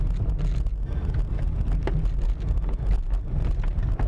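Car driving at speed, heard from inside the cabin through a dashcam: a steady low rumble of road and engine noise with scattered clicks and knocks.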